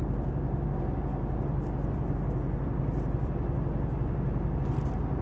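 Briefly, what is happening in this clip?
Steady low drone of a semi-truck's engine and road noise heard inside the cab at highway speed, with a few faint ticks or rattles.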